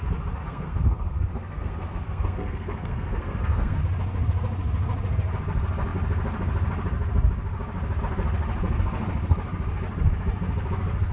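Steady low rumble of a ship's engine running, with a hiss of wind and sea noise over it.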